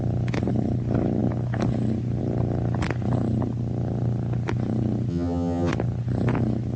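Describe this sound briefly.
Seal-point cat purring steadily close up, with faint scattered clicks over the purr.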